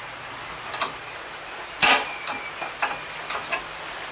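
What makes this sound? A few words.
ratchet wrench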